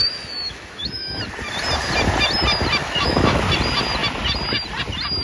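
Young gull giving a series of about a dozen high, thin whistling calls, each rising and then falling away, coming faster in the middle, over the wash of small waves breaking on the shore.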